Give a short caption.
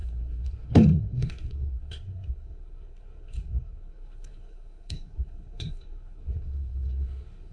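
Small clicks and taps of metal and plastic spinning-reel parts being handled and fitted together.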